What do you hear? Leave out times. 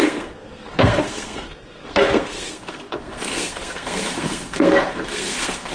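Knocks and clatter of a 1/8 Arrma Felony RC car being picked up, turned over in the hands and set down on a concrete floor: about half a dozen sharp knocks with rustling handling noise between them.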